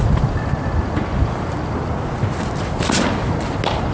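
A softball popping into a leather glove twice, two sharp smacks about three-quarters of a second apart, a little after halfway through.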